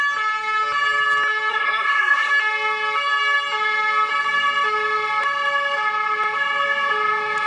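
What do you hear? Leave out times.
French two-tone police sirens from several police vans in convoy, each alternating between two notes, the sets overlapping out of step, over street traffic. The sound changes abruptly a few times as the shots change.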